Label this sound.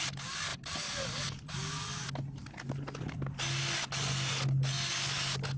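power drill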